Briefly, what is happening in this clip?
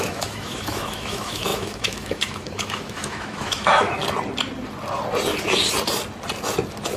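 Close-miked eating sounds: wet chewing, lip-smacking and sucking on sticky glazed meat, with many small clicks from the mouth.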